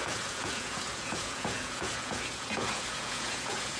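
Ground meat sizzling in a frying pan as it is stirred, the utensil scraping and knocking against the pan about three times a second.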